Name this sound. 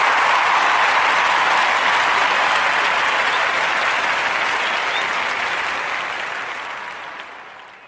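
applause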